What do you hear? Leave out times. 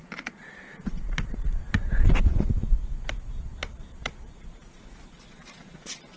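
Handling noise from an action camera being moved by hand.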